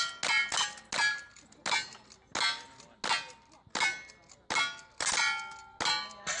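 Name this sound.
gunfire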